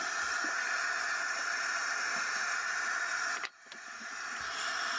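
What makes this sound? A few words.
blowtorch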